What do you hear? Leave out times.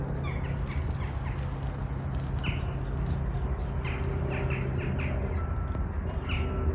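Crows cawing again and again over a low rumble.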